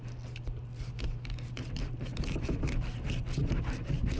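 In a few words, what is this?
knife scaling fish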